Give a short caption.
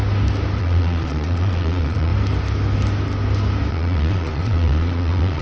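A steady low hum with a light whir, even throughout, with no single event standing out.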